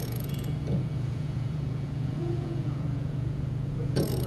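Hand ratchet wrench clicking in two short runs, at the start and again near the end, as it is cranked to put twisting load on a steel door. A steady low hum runs underneath.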